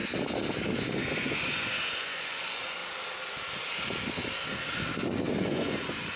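Boeing 737-800's CFM56 jet engines running steadily at taxi power while the airliner turns on the runway, heard from a distance. Gusts of wind buffet the microphone over it, loudest in the first second and a half and again about five seconds in.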